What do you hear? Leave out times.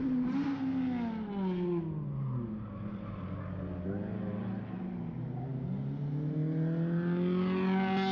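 Mazda MX-5's four-cylinder engine under hard driving, the revs climbing and dropping again and again as it accelerates and slows.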